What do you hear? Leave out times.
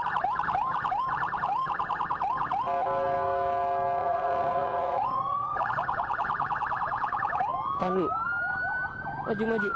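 Ambulance siren close ahead.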